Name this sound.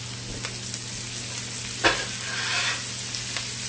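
frying cabbage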